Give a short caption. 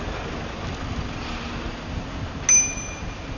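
Wind buffeting the microphone of a moving bicycle, a fluctuating low rumble, with a faint steady hum in the latter half.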